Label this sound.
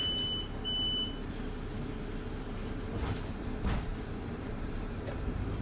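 bus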